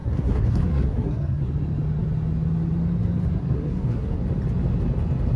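Qvale Mangusta's Ford 4.6-litre V8, the Mustang Cobra engine, heard from inside the cabin while driving. The engine note holds steady for a few seconds over constant road noise.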